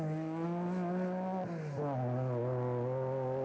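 Racing car engine at full throttle on a sand track, its note climbing steadily for nearly two seconds, then dropping sharply at an upshift and holding steady as it pulls on.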